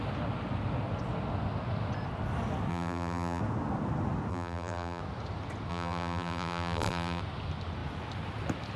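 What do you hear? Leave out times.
Golf wedge striking a ball.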